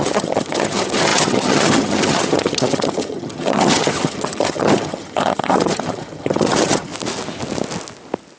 Poznan, Piatkowo district, ul. Mateckiego - forgoten phone
forgot the phone was still in recording mode and left it in the pocket. mic rubs against the fabric and picks up all kinds of rustle. sounds from outside of the pocket heavily distorted. walking across the corridor, opening door.
Polska, European Union, 4 January 2013